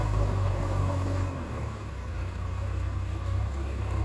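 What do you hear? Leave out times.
Diesel engine of a JCB 3DX backhoe loader running, its note shifting several times as the loader drives up and raises its front bucket, with a Mahindra Arjun 555 tractor's diesel engine running alongside.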